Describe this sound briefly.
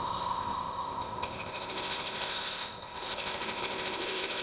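Epoxy resin blank with iron filings cast inside, spinning on a wood lathe and rough-turned with a carbide-tipped Easy Wood Tools cutter: a steady hissing cut as ribbons of resin peel off. The cut breaks off briefly a few times as the tool lifts or shifts.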